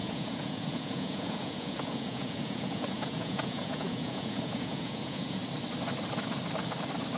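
Steady hiss of a glassworking bench torch's flame while a glass rod is heated in it, with a few faint ticks.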